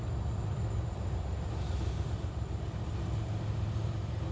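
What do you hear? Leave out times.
Multi-chime air horn of a CSX diesel freight locomotive blowing as it passes close by.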